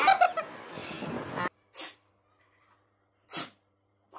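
A person's voice, muffled by a cloth held over the mouth, stops abruptly about one and a half seconds in. Three short, sharp breathy sounds from a person follow, spaced a second or more apart.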